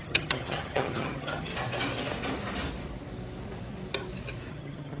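Soup still sizzling and bubbling in a hot earthenware pot (ttukbaegi) just off the heat, a steady crackling hiss with a few sharper pops.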